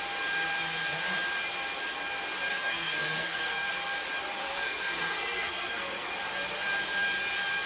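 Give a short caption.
Samsung Jet VS70 cordless stick vacuum running steadily on carpet: a constant rush of suction with a steady high motor whine on top.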